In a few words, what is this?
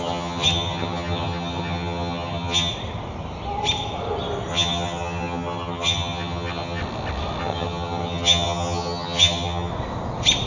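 robin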